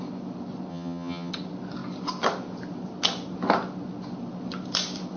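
Snow crab leg shells cracking and snapping as they are broken apart by hand: several short, sharp cracks, the loudest about five seconds in.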